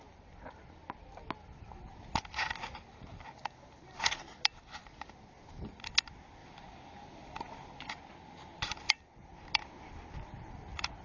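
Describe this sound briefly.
A string of sharp, irregular knocks and taps from tennis on a hard court: the ball bouncing and being struck by a racket, with shoe scuffs, over steady low background noise.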